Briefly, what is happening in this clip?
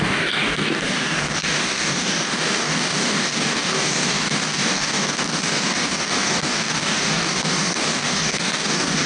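Steady heavy rain falling, an even hiss with a few sharp ticks of single drops scattered through it.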